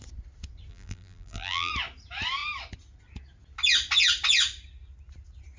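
Pet Psittacula parakeets (Alexandrine and Indian ringneck) calling: two arching, whistled calls about two seconds in, then three loud, harsh squawks in quick succession a little later, with faint clicks in between.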